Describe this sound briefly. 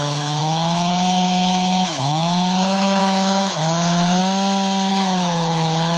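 Two-stroke gas chainsaw cutting through a tree trunk at full throttle.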